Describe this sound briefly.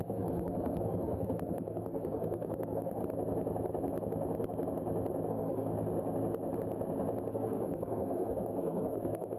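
Helicopter hovering close overhead on a long line, its rotor and turbine running steadily.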